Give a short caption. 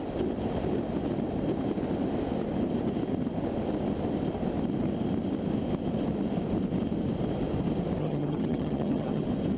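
Steady road and wind noise from a car cruising at highway speed, picked up by a camera mounted outside on the hood. It is an even, low rumble with no distinct engine note and no sudden events.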